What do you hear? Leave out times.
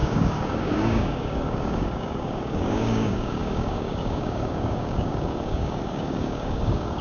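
ASP 61 four-stroke model engine of an RC Spacewalker II flying overhead, a steady propeller drone whose pitch rises and falls as the plane passes and changes throttle.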